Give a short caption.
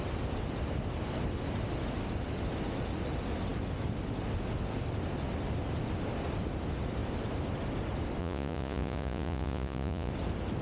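Kicking Horse River rushing through the rocky gorge at the Natural Bridge: a loud, steady rush of white water with no breaks.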